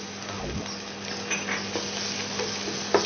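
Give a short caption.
Small onions and whole spices sizzling in hot oil in a stainless steel pressure cooker while they are sautéed soft, with a wooden spatula scraping and tapping against the pot.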